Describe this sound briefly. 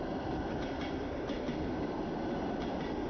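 A long passenger train's coaches rolling past close by, wheels clattering over the rail joints in a steady stream.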